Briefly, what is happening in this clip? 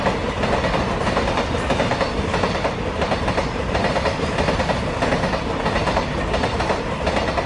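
Container freight train wagons rolling past, a steady loud rumble with a rapid clickety-clack of wheels over the rail joints.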